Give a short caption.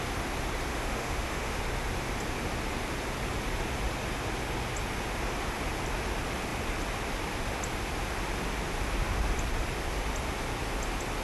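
Steady rushing of river water flowing over shallows, with an uneven low rumble and a few faint high ticks.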